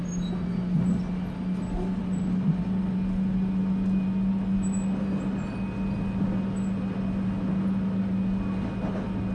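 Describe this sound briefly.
Inside a moving electric commuter train.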